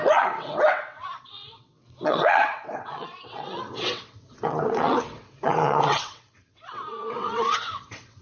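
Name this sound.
dog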